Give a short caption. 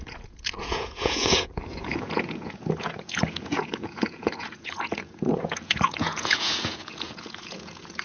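Close-miked eating of Jjapaghetti black-bean-sauce cup noodles.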